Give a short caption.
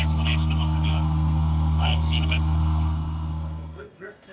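Car engine running at a steady cruise with road noise, heard from inside the bare cabin of a roll-caged race car.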